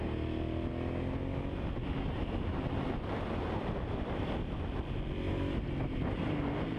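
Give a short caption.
Motorcycle engine running hard on a fast ride, its note climbing and dropping several times, under a heavy rush of wind over the microphone of the moving bike.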